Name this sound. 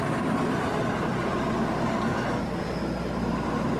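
backup alarm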